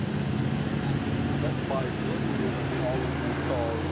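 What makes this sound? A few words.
car engine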